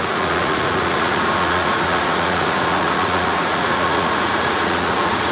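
Steady machinery and ventilation noise of a ship's engine room: an even rush with a low hum and a faint steady tone. It fades in over the first second and then holds level.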